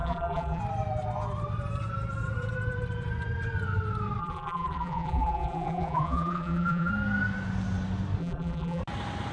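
Fire truck siren wailing, its pitch sweeping up and falling away twice while a lower siren tone slowly winds down, over a steady low engine rumble. The wail stops about a second before a sudden cut to steady engine noise.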